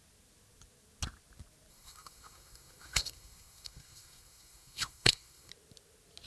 Sound effects > Other mechanisms, engines, machines
oven button press
Oven buttons being pushed
oven, plastic, button, mechanical